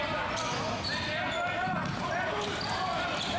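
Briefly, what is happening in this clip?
Live court sound of a basketball game in a large gym: basketballs bouncing on the floor amid indistinct shouting and chatter from players and spectators.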